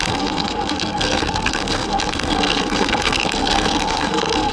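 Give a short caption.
A bicycle rolling over a rough dirt and gravel track: continuous rattling and clattering of the bike and its camera mount, with a steady hum underneath.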